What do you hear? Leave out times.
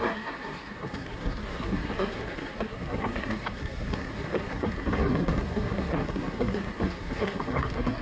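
Electric mountain bike riding a dirt trail: tyres rolling over rough ground, with frame and drivetrain rattling in a dense run of small knocks and clicks.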